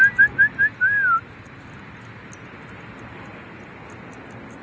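A person whistling to call a dog: six short rising whistle notes in quick succession, then one longer wavering note, over in about a second and a half.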